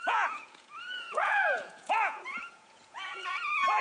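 Beagles baying as they chase a rabbit: a run of rising-and-falling howling calls, one held longer near the end.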